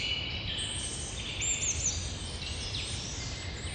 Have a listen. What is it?
Soundscapes > Nature
Forest atmosphere 005(localization Poland)
rural, Poland, ambient, soundscape, atmosphere, ambience, calm, field-recording, birds, birdsong, forest, peaceful, background, natural, nature, environmental, European-forest, outdoor, wild